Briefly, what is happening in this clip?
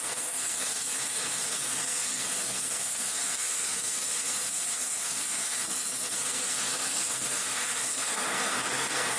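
Spray welding torch flame hissing steadily while it is played over a combustion chamber of a red-hot cast iron Ford FE 390 cylinder head.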